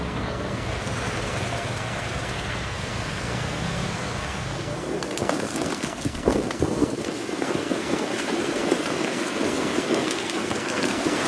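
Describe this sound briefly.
Twin-engine business jet on final approach, its engines a steady rushing hum mixed with surf breaking and wind.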